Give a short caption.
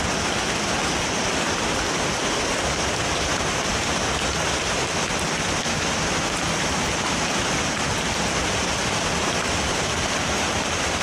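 Steady hiss of water on a wet rain-forest trail, with a steady high hum above it and occasional faint clicks of footsteps on the path.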